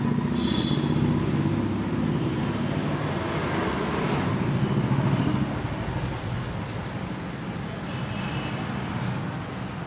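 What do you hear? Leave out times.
KTM Duke single-cylinder motorcycle engine running as the bike pulls away.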